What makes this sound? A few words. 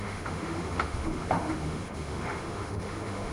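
game pieces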